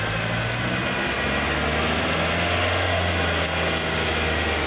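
A van's engine idling steadily.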